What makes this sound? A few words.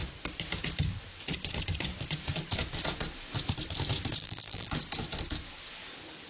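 finger tapping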